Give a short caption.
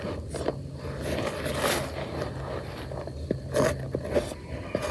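Spade cutting into hard clay soil.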